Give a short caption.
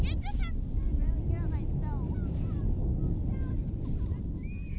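Wind buffeting the microphone, a loud, steady low rumble, with children's voices faint over it.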